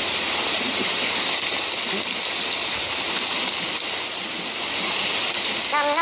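Steady rushing, water-like background noise in a Roblox game's ambience, with a brief wavering voice-like tone near the end.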